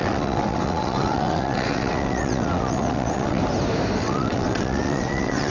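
Siren wailing, rising and falling slowly about every three seconds over steady background noise, with a few high chirps.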